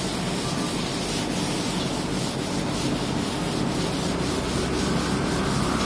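Cloth wiping a chalkboard in repeated back-and-forth strokes, erasing chalk writing.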